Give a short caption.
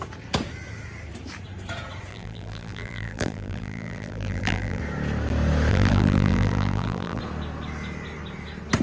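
Crows cawing on and off, with scattered sharp knocks.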